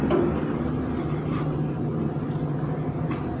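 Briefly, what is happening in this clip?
Clinks and knocks of a strap wrench and hands working loose the spin-on oil filter of a Komatsu PC200-8 excavator.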